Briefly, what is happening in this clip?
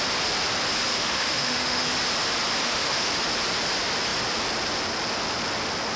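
Onboard audio of a Sky Surfer electric RC plane in flight: loud wind rushing over the microphone with the electric motor and propeller giving a steady high whine.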